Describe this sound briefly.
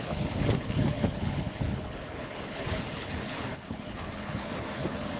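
Ford 9N tractor running under load as it pushes deep snow with a rear box blade: a steady, slightly wavering hum from the drivetrain over irregular crunching and rumbling of packed snow.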